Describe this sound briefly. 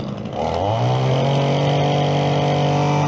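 Two-stroke gas string trimmer engine being run up.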